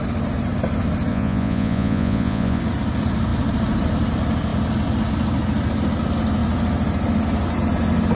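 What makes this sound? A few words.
bulldozer engine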